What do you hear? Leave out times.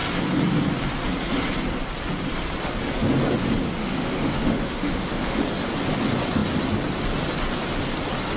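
Heavy rain beating on a vehicle's roof and windows, heard from inside as a steady rushing hiss.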